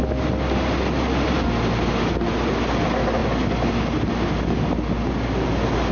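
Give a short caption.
Large waves breaking and churning over shoreline rocks: a loud, steady rush of surf with a deep rumble underneath.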